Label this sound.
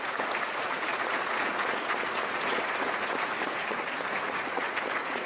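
applause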